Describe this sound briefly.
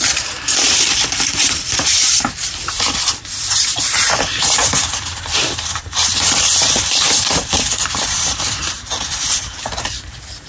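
Paper being handled, rustled and torn in short, irregular strokes, as in craft paper work on a journal cover.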